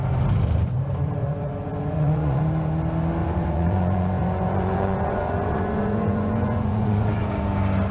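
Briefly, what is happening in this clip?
Caterham Seven race car engine at high revs, heard from the open cockpit.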